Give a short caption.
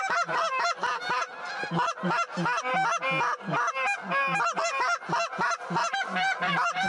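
Large flocks of wild geese flying overhead, many birds honking at once in a dense, continuous chorus.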